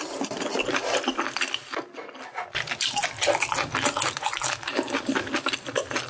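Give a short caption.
Close-up mouth sounds of eating: chewing food.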